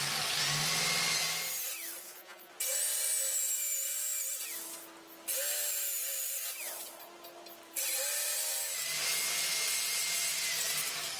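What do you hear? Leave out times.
Power drill with a step drill bit cutting through a steel motor plate, enlarging pilot holes to 3/8 inch.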